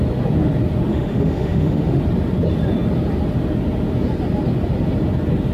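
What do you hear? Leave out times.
Busy street ambience: a steady low rumble of traffic and idling three-wheeler auto-rickshaws, with crowd voices around.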